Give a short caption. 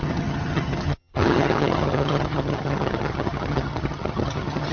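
Steady rain pattering on a tarp, with small sharp clicks and pops from a wood fire burning under a mess tin.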